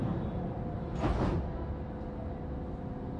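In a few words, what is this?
subway train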